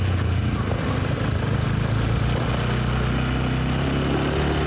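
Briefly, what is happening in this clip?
Motorcycle engine running under way.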